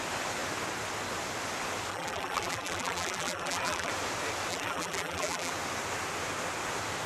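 Small ocean waves washing through shallow water: a steady, even rush of surf.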